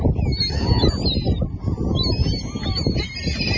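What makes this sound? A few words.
gull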